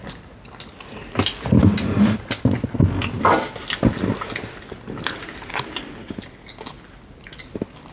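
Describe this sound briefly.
A person biting and chewing food close to the microphone.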